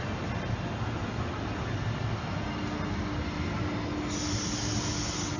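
Automatic-tool-change CNC router machinery running amid exhibition-hall din: a steady mechanical rumble, a steady hum that sets in about two and a half seconds in, and a hiss lasting about a second near the end.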